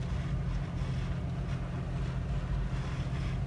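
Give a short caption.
Jeep Wrangler driving along wet beach sand at the water's edge: a steady engine and tyre drone with wind noise, heard from inside the cab.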